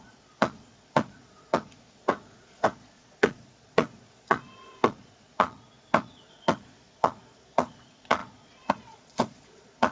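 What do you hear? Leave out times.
Steady chopping.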